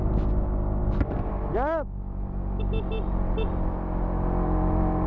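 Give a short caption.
Suzuki Raider 150 Fi single-cylinder motorcycle engine running at a steady cruise under the rider.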